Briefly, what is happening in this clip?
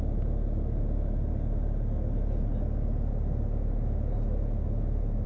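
Steady low rumble of a coach bus in motion, heard inside the passenger cabin: engine and road noise.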